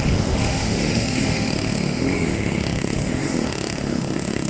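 Racing boat engines running steadily, growing slightly quieter near the end.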